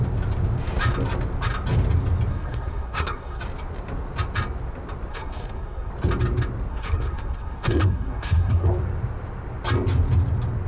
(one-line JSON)
{"title": "quarry, Marušići, Croatia - void voices - stony chambers of exploitation - crane cabine", "date": "2015-04-05 13:40:00", "description": "spring, wind bora", "latitude": "45.41", "longitude": "13.74", "altitude": "267", "timezone": "Europe/Zagreb"}